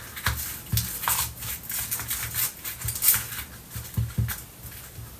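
A metal teaspoon scraping and tapping inside foil-lined paper cupcake cases as it presses a buttered crushed-biscuit base down firmly: an irregular run of small scrapes and clicks, several a second, each with a soft thump.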